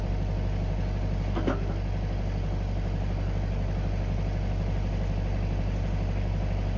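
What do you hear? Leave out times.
Tractor engine running steadily, powering a hydraulic log splitter whose wedge is driven down through a round of firewood. Sharp cracks and knocks as the wood splits.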